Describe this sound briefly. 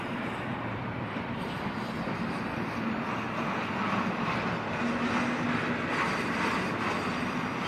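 Freight train of empty intermodal well cars and gondolas rolling past: steady rumble and rattle of steel wheels on rail.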